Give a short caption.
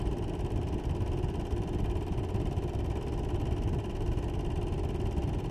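A steady, unchanging mechanical whir with a constant hum under it.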